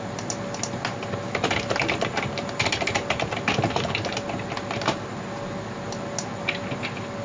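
Typing on a computer keyboard: a quick run of keystrokes, densest from about one and a half to five seconds in, then a few scattered clicks near the end.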